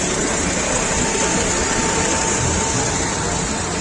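Steady outdoor background noise: an even rumble and hiss with no distinct event, and a faint steady tone for a couple of seconds in the middle.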